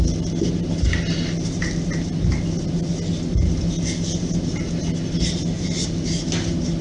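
Hands pressing and slapping a ball of chilled shortbread dough flat on a countertop, making several dull thumps, then a wooden rolling pin rolling over the dough with a faint scraping rustle. A steady low hum runs underneath.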